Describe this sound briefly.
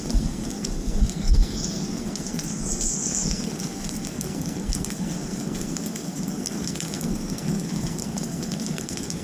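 Rain dripping and pattering on leaves and the trail, with scattered ticks of single drops.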